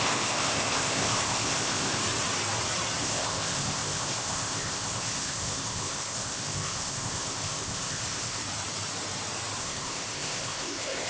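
A shallow rocky river rushing steadily over stones in small rapids.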